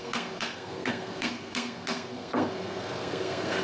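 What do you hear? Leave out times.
Hammer tapping on metal in quick runs of sharp knocks, seating a washing-machine motor's wound stator into its aluminium housing on a bench press. A steady hum runs underneath.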